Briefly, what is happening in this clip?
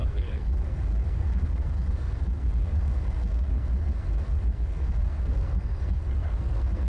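Wind buffeting the microphone in a steady low rumble over the wash of a flowing river.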